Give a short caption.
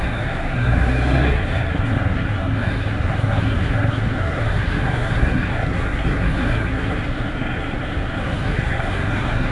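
Yamaha MT-15 V2's 155 cc single-cylinder engine running steadily as the motorcycle is ridden.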